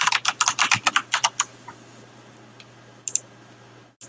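Typing on a computer keyboard: a quick run of keystrokes through the first second and a half. Two short clicks follow a little past three seconds in.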